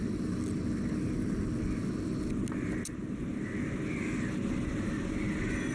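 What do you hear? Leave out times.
Steady low rumbling background noise, broken by a few sharp clicks.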